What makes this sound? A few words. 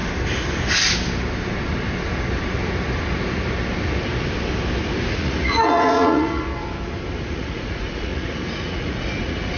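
train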